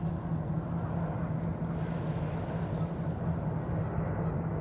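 Steady low rumble of wind on the microphone over a constant low hum, with no sudden events.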